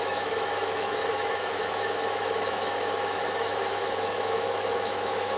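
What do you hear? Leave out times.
Mini lathe running, its motor and gearing whining steadily while a carbide tool turns a tool-steel part.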